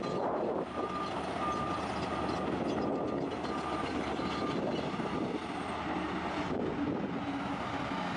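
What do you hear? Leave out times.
Heavy diesel engine of a Caterpillar 345CL excavator running steadily under load while it drags a flooded crawler dozer out of a ditch.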